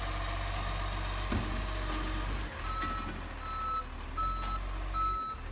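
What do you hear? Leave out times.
Side-loader garbage truck's diesel engine running, with steady whining tones from the bin-lifting hydraulics.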